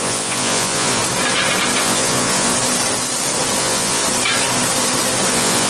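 Scallops searing in hot clarified butter in a stainless steel sauté pan: a steady sizzle as they are laid in one by one, with a couple of brief clicks.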